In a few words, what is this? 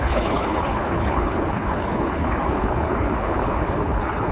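jet engine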